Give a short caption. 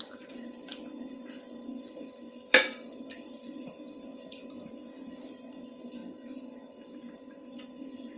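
Someone eating chicken biryani by hand from a plate: many small clicks of chewing and of fingers scraping and gathering rice on the plate.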